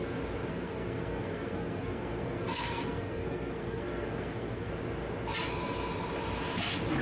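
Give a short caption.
Train restroom toilet on an M7 commuter railcar running its flush cycle: a sharp clack.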